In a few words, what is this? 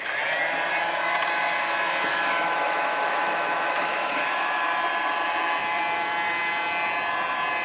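heat gun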